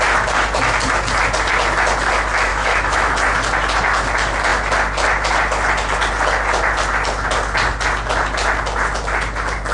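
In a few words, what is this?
applause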